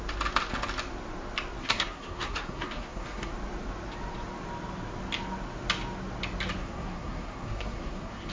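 Computer keyboard typing: short clusters of keystrokes with pauses between them.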